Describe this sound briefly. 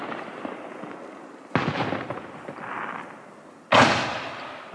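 'Dual Exhaust' 6-inch consumer canister shells being fired: about six loud, sharp booms, some in close pairs, each trailing off in a long echo.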